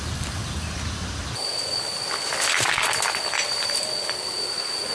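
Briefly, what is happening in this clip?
Stones knocking together as they are picked off a pebble bed and dropped into a woven bamboo basket: scattered sharp clacks.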